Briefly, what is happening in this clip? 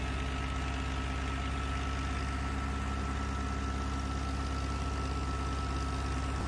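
Massey Ferguson tractor engine running steadily at speed as it drives a wheat thresher. A deep continuous hum comes with a thin steady high whine from the running machinery.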